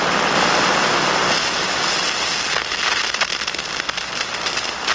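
Stylus riding the groove of a spinning vinyl record: steady surface hiss, with crackles and pops starting a little before halfway through.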